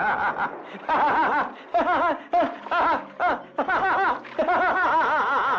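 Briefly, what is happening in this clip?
A man cackling with laughter in repeated bursts, the pitch wavering rapidly up and down.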